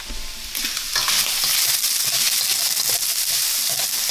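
Shrimp and chopped shallots sizzling in oil in a hot wok while being tossed with a wooden spatula and metal tongs, with clicks of the utensils against the pan. The sizzle jumps up sharply just after the start as the food is stirred.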